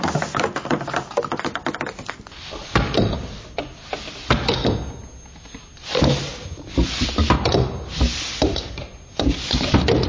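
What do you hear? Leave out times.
Homemade cardboard-tube ping pong ball cannon firing repeatedly as its piston is pushed, each ball blown out past a stretched balloon seal, with ping pong balls and cardboard-roll skittles clattering and bouncing. A quick run of sharp clicks comes first.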